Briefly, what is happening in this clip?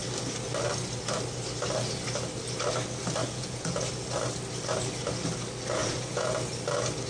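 A cat licking at drips from a kitchen faucet over a stainless steel sink.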